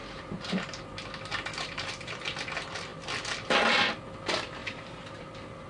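A clear plastic bag crinkling and rustling as it is opened and emptied, with small hard plastic parts clicking onto a desk. The loudest rustle comes about four seconds in.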